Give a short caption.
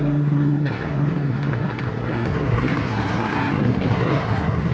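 Piston engines of a twin-engine bomber droning steadily in flight, heard on an old film soundtrack.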